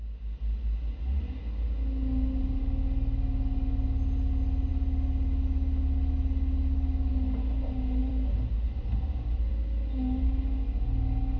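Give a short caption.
Hyundai Robex 220-9A LC excavator's diesel engine and hydraulics running under load as it compacts a trench, heard from inside the cab: a loud, steady low rumble with a hum that drops out and comes back several times.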